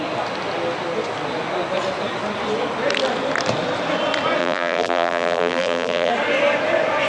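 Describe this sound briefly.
Live pitch sound of a football match with no crowd: players' shouts and calls, with a few sharp kicks of the ball.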